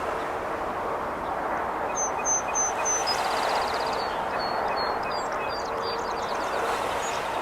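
A small songbird sings one phrase about two seconds in: four quick high notes, a short fast trill, then a jumble of varied notes, over a steady hiss of outdoor wind and water noise.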